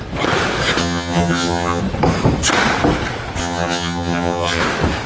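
A boxer's ring drill with a padded training stick: irregular thuds and knocks of feet and gloves, with short breathy hissing noises between them, in a large echoing gym.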